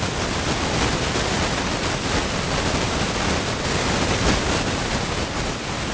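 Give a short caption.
Steady, loud rush of wind noise on a motorcycle-mounted camera's microphone while the bike is being ridden.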